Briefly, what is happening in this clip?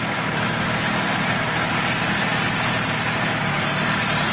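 Sonalika DI-50 RX tractor's diesel engine running steadily at an even speed, heard from the driver's seat as it drives through a flooded paddy field.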